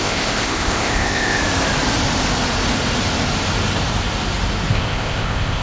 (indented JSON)
{
  "title": "Zamenhofstraat, Amsterdam, Nederland - Wasted Sound Albermale",
  "date": "2019-11-06 11:49:00",
  "description": "Wasted Sound of a Factory",
  "latitude": "52.39",
  "longitude": "4.93",
  "altitude": "2",
  "timezone": "Europe/Amsterdam"
}